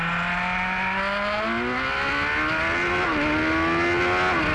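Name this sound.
motorcycle engine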